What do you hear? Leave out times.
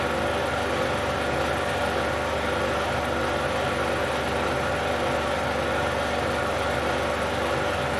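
16mm film projector running: a steady mechanical hum and hiss with a slow, even pulse.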